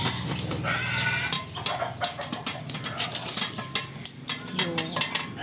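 Clatter and clinks of an aluminium cooking pot and its lid being handled, with many short knocks over a steady low hum.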